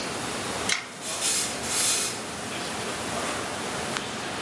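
Commercial kitchen ambience: a steady rushing noise, with a sharp click about a second in, brief hissing rustles just after, and another click near the end.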